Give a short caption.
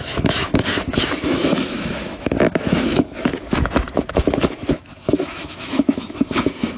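Rapid, irregular scratching and scraping on a cardboard box with a cat inside it, full of sharp little clicks.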